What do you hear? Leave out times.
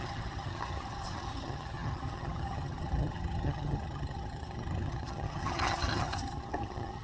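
Bicycle being ridden on a tarmac path: tyre rumble and wind buffeting the handlebar-mounted camera, swelling now and then.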